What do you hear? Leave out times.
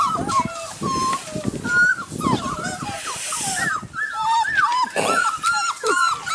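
Several five-week-old Texas Heeler puppies whining and whimpering, faint high wavering cries that overlap almost continuously.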